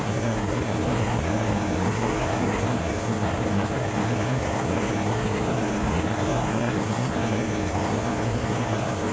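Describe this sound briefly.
Helicopter rotor and turbine engines running loud and steady while hovering, heard from the open cabin door.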